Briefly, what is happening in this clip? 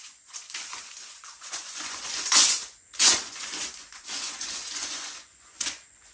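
Rustling and crinkling of plastic and paper packaging as it is handled and unwrapped, in irregular bursts.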